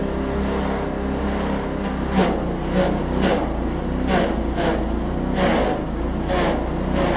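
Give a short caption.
Engine-driven multifunction chopper running under load, shredding a coconut frond.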